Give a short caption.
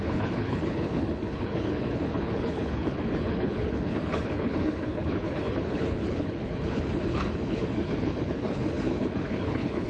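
Freight train cars rolling steadily past a grade crossing: steel wheels clattering and rumbling on the rails in a continuous loud rush.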